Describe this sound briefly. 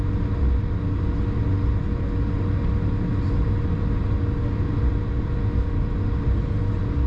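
Airbus A220 cabin noise heard from a seat over the wing: a steady deep rumble of airflow and its Pratt & Whitney PW1500G geared turbofan engines, with a few constant hum tones running through it.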